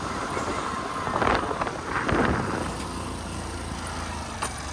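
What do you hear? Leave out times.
Motorbike riding along with its engine running steadily under a rush of wind and road noise.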